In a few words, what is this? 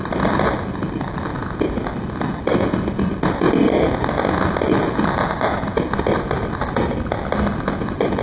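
garden hose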